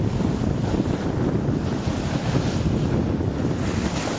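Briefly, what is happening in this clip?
Wind buffeting the microphone over the rush of sea water along a sailboat's hull, steady and loud.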